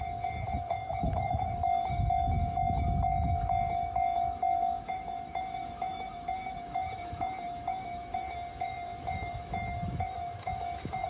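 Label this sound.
level crossing bell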